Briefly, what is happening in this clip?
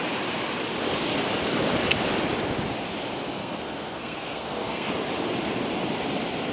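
Surf breaking and washing up a sandy beach.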